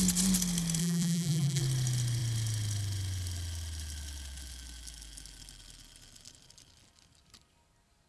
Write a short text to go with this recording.
20.02.2009 17:00 mechanisches spielzeug, handbetrieben, fliehkraft-effekt / mechanical toy, hand-driven, centrifugal force effect